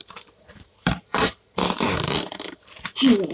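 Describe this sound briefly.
Hands handling Play-Doh tubs and plastic packaging on a table.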